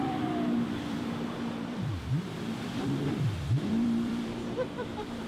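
Personal watercraft (jet ski) engine running at high revs while it circles and speeds off. Twice, about two and three and a half seconds in, the throttle is let off and opened again, so the pitch drops sharply and climbs straight back up.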